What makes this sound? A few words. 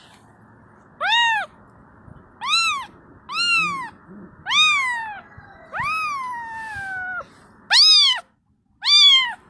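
kitten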